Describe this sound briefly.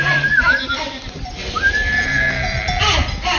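A flock of sheep and goats bleating, with repeated cries from several animals, as the flock is herded along.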